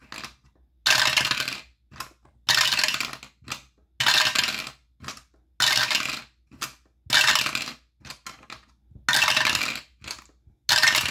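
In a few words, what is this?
dice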